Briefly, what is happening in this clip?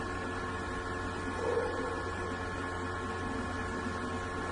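Steady background hum with several constant tones.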